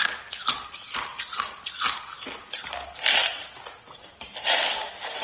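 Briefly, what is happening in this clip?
Clear hard ice being chewed: a steady run of crisp crunching and cracking, broken by a few short pauses between bites.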